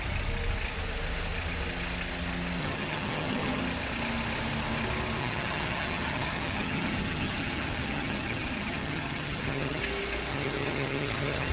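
Minivan engine running as the van drives slowly up and pulls in, a steady low rumble, with sustained low tones layered over it. There is a brief louder swell in the rumble near the end.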